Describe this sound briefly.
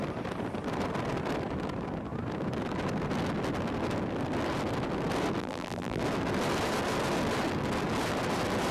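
Loud wind buffeting the microphone of a camera filming from a moving vehicle, mixed with the vehicle's engine and road noise.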